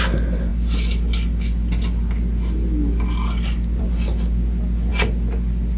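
Hands handling a 7-inch vinyl single and its paper picture sleeve: faint rustling of paper and light clicks of the disc being picked up and turned, with one sharper click about five seconds in. A steady low hum runs underneath.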